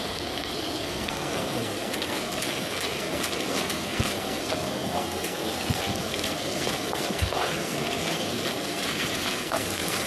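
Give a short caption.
Spicy pork belly and small octopus frying in a wok.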